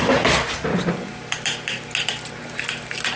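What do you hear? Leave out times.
Utensils clattering as a kitchen drawer is rummaged.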